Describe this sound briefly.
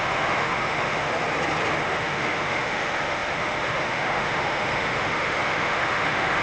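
Model trains running on a layout: a steady whir of locomotive motors and wheels rolling over the track.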